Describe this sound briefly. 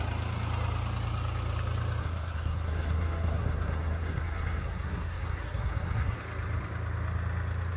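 New Holland 3630 tractor's diesel engine running steadily as it drives through a shallow pond, with water churning and splashing around its wheels.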